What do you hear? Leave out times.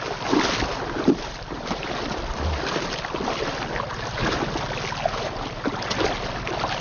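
Wind buffeting the microphone and sea water washing around a small fishing boat: an irregular, rushing noise with a faint low steady hum underneath.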